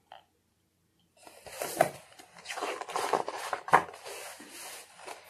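Paper rustling and scraping as a large picture book is handled and its pages turned, with a couple of sharper clicks. It starts after about a second and a half of near silence.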